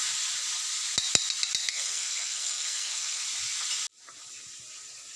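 A few light metal clicks, a spoon tapping against an aluminium wok, between one and two seconds in, over a steady hiss that drops abruptly about four seconds in.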